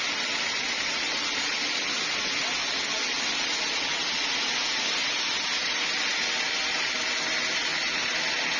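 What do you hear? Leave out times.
Band sawmill running steadily as its blade saws lengthwise through a teak log, a loud, even machine noise with a steady whine from the blade.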